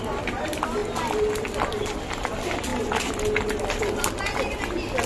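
Voices of people talking in the background, not close to the microphone, with scattered sharp crackles from the wood fire under the cooking pot.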